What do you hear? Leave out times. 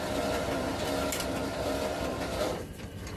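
Sole-stitching machine running, driving stitches through the leather sole in a fast, even rhythm.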